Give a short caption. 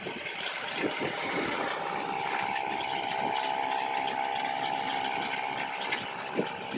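Small engines running on the move.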